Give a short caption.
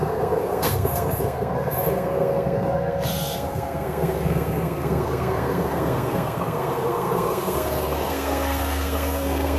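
Bobcat compact track loader's diesel engine running steadily under load with a constant pitched whine.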